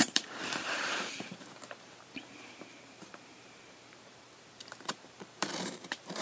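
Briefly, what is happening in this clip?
Cardboard shipping box being opened: packing tape being cut and peeled, with cardboard scraping and rustling and sharp handling clicks, in irregular bursts with short pauses.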